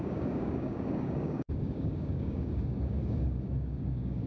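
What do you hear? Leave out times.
Airliner cabin noise on approach: a steady, loud rumble of engines and airflow heard from inside the cabin.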